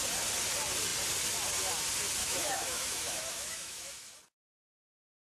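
Steady, loud hiss of steam from Santa Fe 4-8-4 steam locomotive No. 3751 standing close by, with people's voices talking underneath. It fades out about four seconds in and then cuts to silence.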